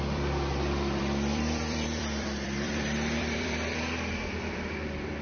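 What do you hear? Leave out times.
Homemade tractor's Golf 3 1.9 TDI diesel engine running steadily under load while pulling a three-furrow plough through the soil.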